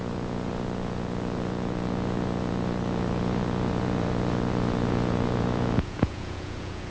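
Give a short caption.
A steady low hum with many overtones over a hiss.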